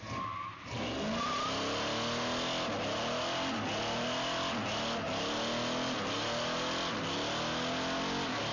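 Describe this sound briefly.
Pickup truck doing a burnout: the engine revs hard, its pitch rising and falling over and over as the throttle is worked, over the squeal of the spinning rear tyre.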